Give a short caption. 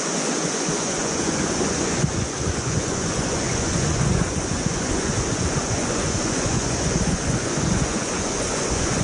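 Fast, broken river rapids rushing steadily right by the microphone.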